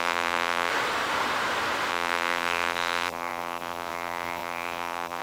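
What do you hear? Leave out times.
Steady outdoor rushing ambience with small birds chirping over it, a few short calls early on and a few more later.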